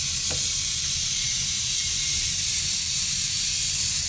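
Small electric motor and gears of a K'nex toy car running steadily as it drives, a hissy whir.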